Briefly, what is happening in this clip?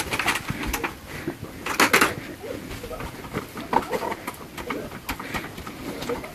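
Paint roller working thinned drywall mud for a rolled-on texture.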